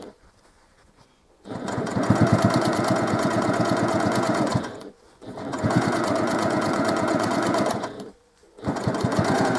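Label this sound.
sewing machine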